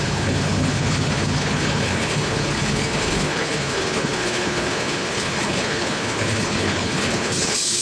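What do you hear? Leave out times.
Interior running noise of a LiAZ 6213.21 diesel articulated city bus.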